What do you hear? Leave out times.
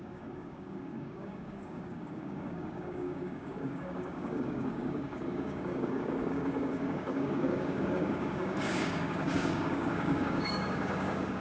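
ÖBB class 2062 diesel locomotive hauling a passenger coach.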